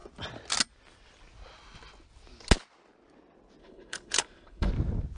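A single sharp shotgun report about two and a half seconds in, among scattered clicks and knocks of handling in the brush. From near the end, wind buffets the microphone in a steady rush.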